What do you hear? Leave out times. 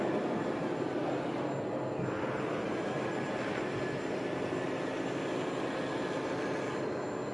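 Radio-controlled model construction machines running.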